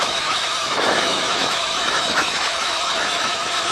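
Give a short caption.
Sur-Ron Light Bee electric dirt bike riding over a rough, rocky track: the electric motor's steady whine over rattling from the bike.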